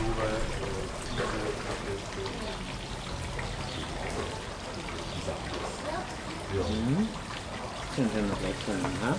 Poschiavo, bar + gelateria - Poschiavo, Bar + Gelateria
Bar, Gelateria, Kindergeräusche, sitzen in der Bar bei strömendem Regen, Puschlav, Südbünden
Poschiavo, Switzerland